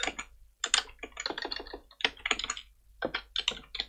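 Computer keyboard being typed on: quick runs of individual keystrokes with short pauses between them, as a phrase is typed out letter by letter.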